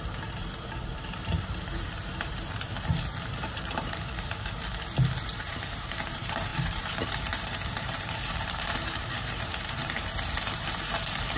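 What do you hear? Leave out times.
Raw king prawns sizzling in hot oil with sliced chili in a nonstick frying pan, with scattered light ticks as they are laid in and moved about with a silicone spatula.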